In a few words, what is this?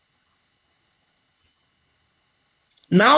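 click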